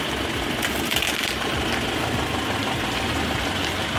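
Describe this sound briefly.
A car engine idling steadily, with a few sharp knocks.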